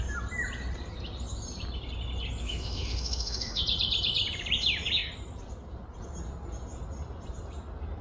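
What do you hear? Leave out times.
Birds and insects calling outdoors.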